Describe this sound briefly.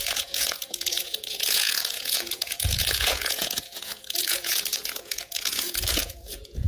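Foil Topps Chrome Soccer card pack being torn open by hand and its wrapper crinkled and crumpled, a dense crackling rustle. A few dull low thumps come in between.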